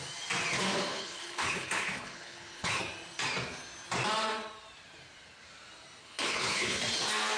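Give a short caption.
Cordless collated drywall screw guns driving screws through plasterboard into a ceiling: repeated short motor whirs, each spinning up and cutting off as a screw seats, with a few sharp clicks between them.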